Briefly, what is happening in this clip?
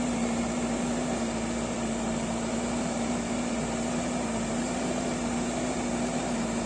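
ACE backhoe loader's diesel engine running steadily under load while the backhoe arm digs and lifts soil.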